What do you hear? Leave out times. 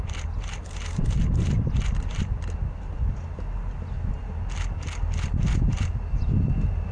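Two Victorian C-class EMD diesel-electric locomotives hauling a passenger train into the station.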